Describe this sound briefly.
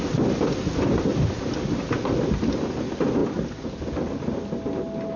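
Heavy rain falling steadily with rolls of thunder.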